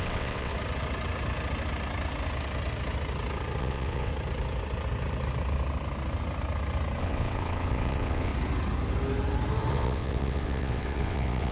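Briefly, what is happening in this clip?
Scania R tractor unit's diesel engine idling steadily, a constant low hum.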